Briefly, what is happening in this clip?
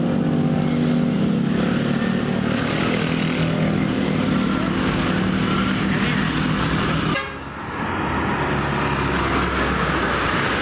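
Large tour buses driving past in busy road traffic, engines running among motorcycles.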